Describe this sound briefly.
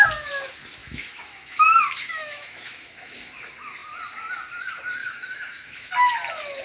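Bird calls.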